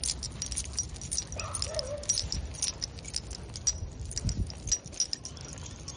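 Light, irregular clinking and jangling of small carried objects shaken while walking, over a low steady outdoor rumble.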